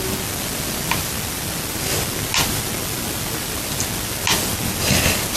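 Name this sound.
remote control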